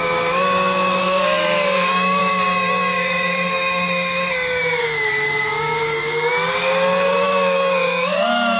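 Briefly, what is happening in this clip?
FPV quadcopter's brushless motors and propellers whining in flight, the pitch rising and falling with the throttle.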